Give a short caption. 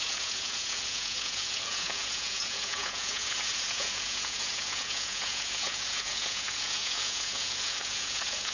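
Bone-in chicken pieces searing in hot olive oil in a heavy pot, sizzling steadily with occasional faint clicks. The skin is browning over high heat, the stage that builds the browned bits for the braise.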